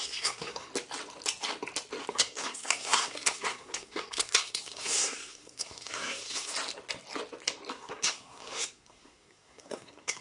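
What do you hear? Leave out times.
Crunching and chewing of crispy fried chicken: the crisp batter crackles irregularly with each bite, with chewing in between.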